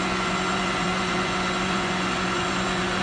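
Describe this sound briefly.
Steady hum and whoosh of running machinery in a truck repair bay, with a constant low tone.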